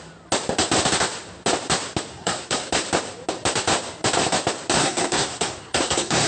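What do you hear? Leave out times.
A 500-round firecracker string going off.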